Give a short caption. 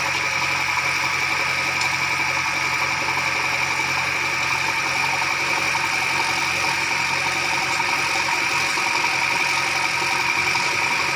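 Diesel engine of a JCB 3DX backhoe loader running steadily under working load while its backhoe digs, with a steady high whine over the engine note throughout.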